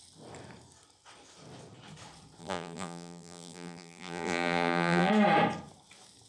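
A cow mooing once, about four seconds in: a single long, low call of about a second and a half that rises in pitch and then falls away.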